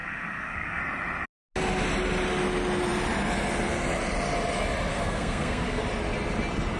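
Road traffic: trucks passing on a nearby road, a steady rush of tyres and engines with faint engine tones. The sound drops out for a moment about one and a half seconds in, then comes back louder.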